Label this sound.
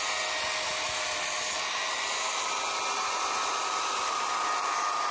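electric chainsaw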